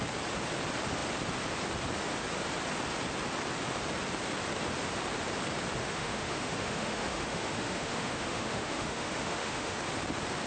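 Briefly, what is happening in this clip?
Steady, even rushing noise with no firework bursts.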